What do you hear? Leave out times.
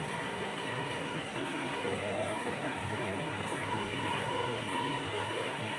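Small electric drive motor of a remote-controlled pleated mosquito net running steadily, drawing the pleated mesh closed across the frame, with a steady whine over a rushing hum.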